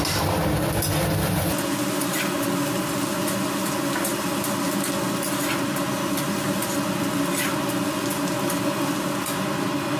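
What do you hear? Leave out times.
Chopped onions and green chillies frying in mustard oil in a steel kadai, sizzling steadily over a faint steady hum.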